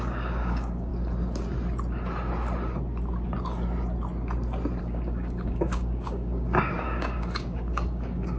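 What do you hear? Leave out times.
Close-up mouth sounds of someone eating french fries.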